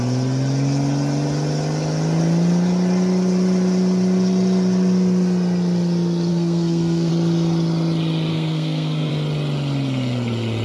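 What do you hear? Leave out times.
Off-road SUV's engine held at high revs as it tries to drive out of a deep mud pit, wheels spinning in the mud.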